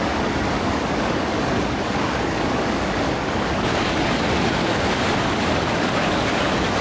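Mountain stream rushing and cascading over boulders: a steady wash of water noise. About three and a half seconds in it gets slightly louder and brighter.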